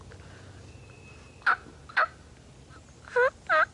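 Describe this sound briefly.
Turkey yelps.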